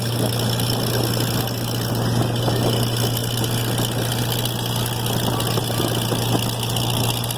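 Boat engine running steadily, a constant low drone with an even rushing noise over it.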